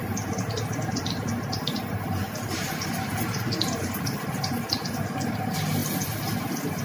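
Hot oil sizzling and crackling in a kadai as marinated fish steaks are laid in to shallow-fry. The sizzle swells twice, as a fresh piece goes into the oil.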